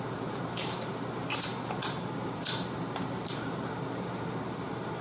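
Close-up eating sounds of snow crab being picked and chewed: about half a dozen sharp, irregular clicks and crackles. A faint steady hum lies under them.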